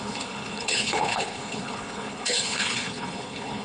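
Fried tofu and tempeh cubes sizzling in oil in a wok while a metal spatula stirs them, with a steady hiss of frying. The spatula scrapes and clanks against the pan about a second in, with a brief ring, and again at about two and a half seconds.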